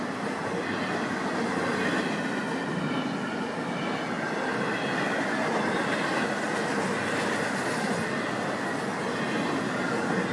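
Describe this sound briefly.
Florida East Coast freight train's empty autorack and intermodal well cars rolling past: a steady, loud rumble of steel wheels on rail with some wheel squeal.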